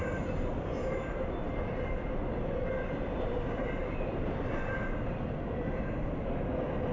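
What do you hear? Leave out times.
A freight train of empty tank cars rolls steadily past a grade crossing, a continuous rumble of wheels on rail.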